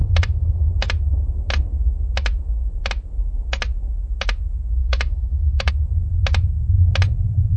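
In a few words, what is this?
clicks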